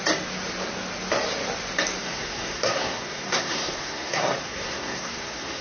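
A spatula knocks and scrapes against a black kadai about five times as eggs with onion are stirred, over a steady frying sizzle.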